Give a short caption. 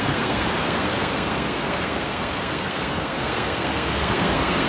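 Open sea and a ship's wake rushing, with wind.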